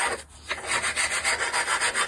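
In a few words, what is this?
hand filing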